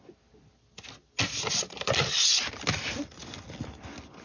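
Rustling and scraping of a folded paper checklist being handled and slid across a tabletop, starting about one and a half seconds in and fading toward the end.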